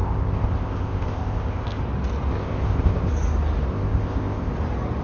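Busy city street ambience: a steady low traffic rumble with no single sound standing out.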